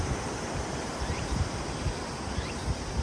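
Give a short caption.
Wind buffeting the microphone in irregular gusts of low rumble, with a faint insect buzz behind it.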